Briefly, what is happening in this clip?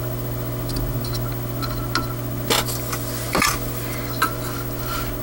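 Soldering rework on a UPS circuit board.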